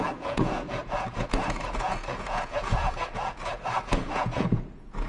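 Wood being worked by hand with a saw and chisel: dense scraping strokes with irregular sharp knocks, easing briefly near the end.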